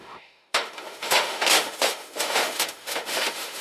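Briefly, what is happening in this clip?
Irregular knocks, scrapes and crunches of wood and gear being handled on packed snow, including the setting up of a small wood stove.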